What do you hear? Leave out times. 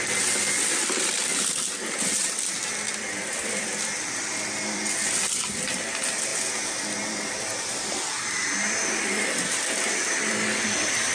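Upright vacuum cleaner running over dirt.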